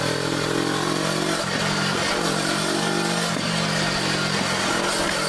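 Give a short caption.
Suzuki GSX250R's parallel-twin engine running while the bike is ridden, its pitch rising and falling repeatedly as the rider accelerates and eases off.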